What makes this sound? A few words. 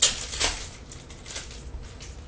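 trading cards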